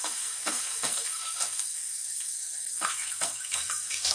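Bathroom sink tap running, with irregular splashes as water is used to rinse between wet-shaving passes. The flow eases off near the end.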